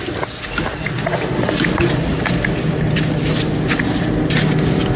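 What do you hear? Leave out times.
Shop interior ambience.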